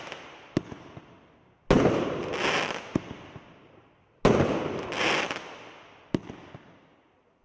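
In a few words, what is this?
fireworks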